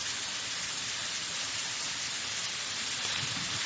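Waterfall pouring into a rock pool: a steady, even rush of falling water.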